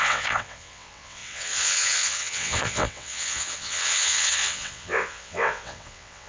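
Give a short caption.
River stones being handled among dry grass.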